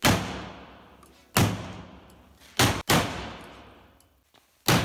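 The glass-reinforced polypropylene hull of an Armerlite canoe being struck hard five times, two of the blows in quick succession midway, each one dying away over about a second. It is a test of how much impact the hull can take.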